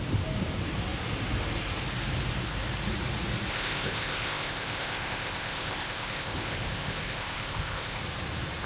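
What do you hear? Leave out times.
Thunderstorm: steady heavy rain hiss with rolling thunder.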